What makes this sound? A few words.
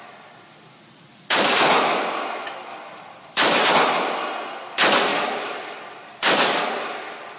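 pistol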